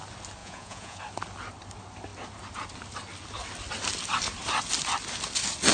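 A dog sniffing at the ground in short, quick snuffles that come thicker and louder about three and a half seconds in, with one louder burst near the end, over faint crackling.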